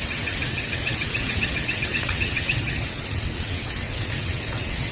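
Steady high-pitched insect chorus, with a faint, fast-repeating chirp over it that fades out about three seconds in.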